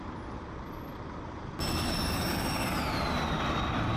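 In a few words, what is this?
tram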